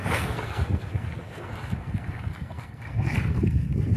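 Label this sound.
wind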